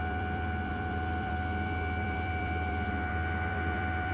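Steady machine hum with a few constant higher whining tones, from a running Koehler automated air release value apparatus holding its oil sample at test temperature.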